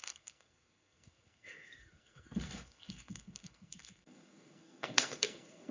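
Light crinkling and clicking of plastic candy-bar wrappers as a kitten paws and bites at wrapped chocolate bars, in scattered bunches of small crackles.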